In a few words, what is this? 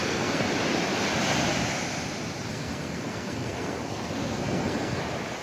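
ocean waves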